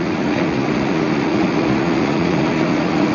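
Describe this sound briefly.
Stopped South Shore Line electric commuter train's onboard auxiliary equipment, its blowers and air conditioning, humming steadily.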